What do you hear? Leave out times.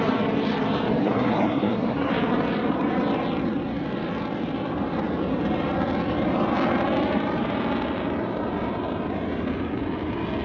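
Loud, continuous jet noise from an RCAF CF-18 Hornet's two General Electric F404 turbofans during a display pass. It is a dense rush with a swirling, phasing tone that slides up and down as the jet moves across the sky.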